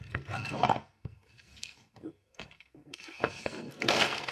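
Hard plastic clattering and rattling as a Lego Bionicle canister is handled and opened and its plastic pieces tumble out onto a table. There are sharp knocks at the start, a few scattered clicks, then a longer, denser rattle near the end.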